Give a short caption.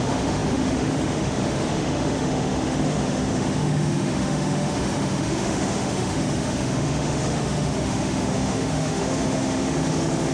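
Diesel engine of a loaded sand barge running as the barge passes close by, its pitch shifting now and then, over the churn of its propeller wash.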